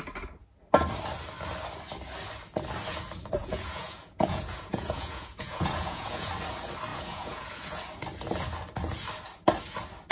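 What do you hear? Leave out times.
Wooden spatula stirring sesame seeds as they toast in a shallow metal pan: a steady rustling scrape of seeds against the metal, with frequent small clicks.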